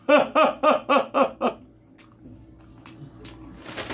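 A man laughing in a quick run of about six 'ha's, then a short rustle of a paper takeout bag near the end.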